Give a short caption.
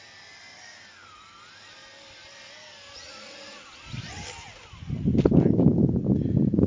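WLtoys V353 quadcopter's electric motors and propellers whining in flight, the pitch rising and falling as the throttle changes, with wind gusting on the microphone.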